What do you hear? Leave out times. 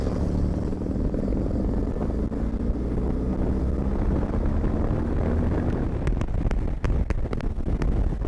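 Motorcycle engine running under way, its pitch gliding up and down with speed, under heavy wind rumble on the camera's microphone.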